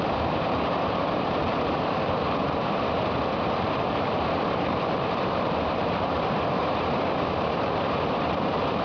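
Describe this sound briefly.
Whitewater cascade tumbling over rocks close to the microphone: a loud, steady rush of churning water.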